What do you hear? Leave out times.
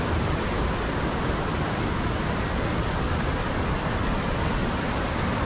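Steady, even rush of ocean surf breaking on the rocky shore below, mixed with wind.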